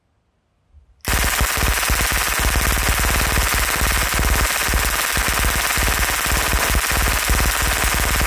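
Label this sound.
submachine gun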